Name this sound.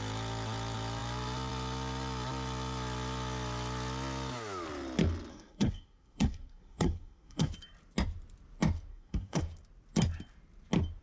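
chainsaw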